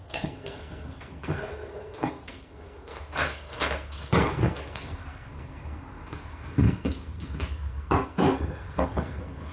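Hand screwdriver driving a screw into a wooden door frame to fasten a strap clamp over MC armoured cable: irregular creaks, clicks and short scrapes, a few of them louder.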